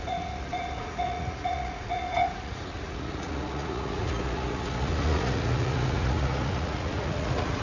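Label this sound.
crossing alarm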